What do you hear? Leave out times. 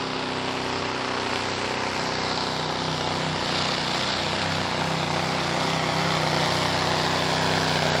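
A modified pulling tractor's engine runs hard under full load.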